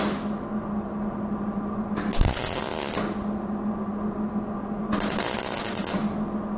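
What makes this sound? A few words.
welder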